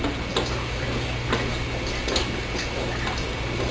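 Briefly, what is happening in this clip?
Scattered light ticks and clicks at irregular spacing over a steady low hum.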